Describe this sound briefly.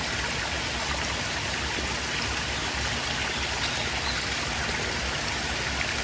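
Steady rush of running water, like a stream or rainwater runoff.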